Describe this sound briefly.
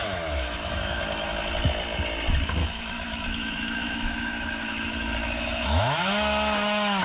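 Stihl two-stroke chainsaw cutting through a palm trunk at the stump.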